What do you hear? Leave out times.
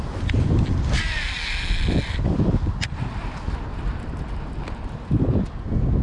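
Wind buffeting the microphone, a steady low rumble.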